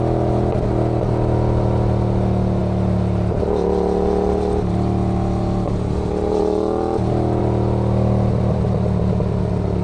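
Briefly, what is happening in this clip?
Yamaha XSR700 parallel-twin motorcycle engine running on a downhill ride. The revs fall away in long slow glides, broken by sudden jumps in pitch at gear changes.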